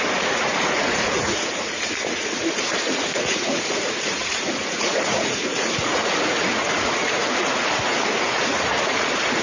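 Shallow river rushing and splashing over stones, swollen and fast after heavy rainfall, with a few faint brief knocks.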